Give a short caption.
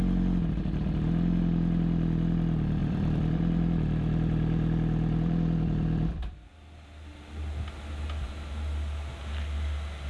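Motorcycle engine running at a steady low speed with a slow, regular waver.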